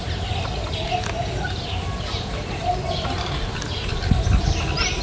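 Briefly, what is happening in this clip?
Birds calling and chattering.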